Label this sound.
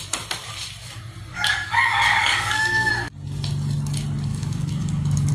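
rooster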